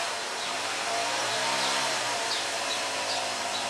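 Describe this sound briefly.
A machine's motor runs with a whooshing noise and a low hum.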